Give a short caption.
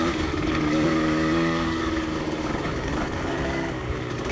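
Yamaha DT 125X's single-cylinder two-stroke engine under way, its pitch rising again and again as it accelerates and dropping back at gear changes or when the throttle closes.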